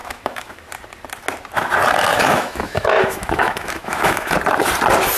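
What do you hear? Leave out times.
A box and its packaging being opened by hand. Scattered light taps and clicks come first.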